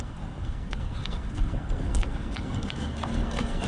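Footsteps of someone walking on a concrete sidewalk in hard-soled shoes, a sharp click about two to three times a second, over a low outdoor rumble.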